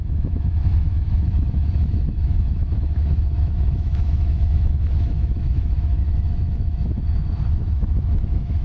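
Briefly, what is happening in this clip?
CSX GE ES44DC diesel-electric locomotives with GEVO V12 engines pulling a long train past close by: a loud, steady low rumble.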